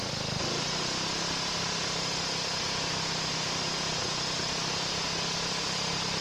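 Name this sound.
small engine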